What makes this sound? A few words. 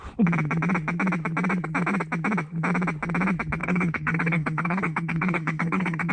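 duck call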